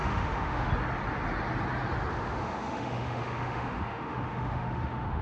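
Steady distant rumble of vehicles, easing slightly near the end.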